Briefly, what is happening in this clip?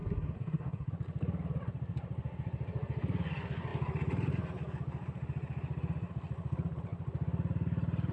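Small motorcycle engine running steadily under way, heard from the rider's seat.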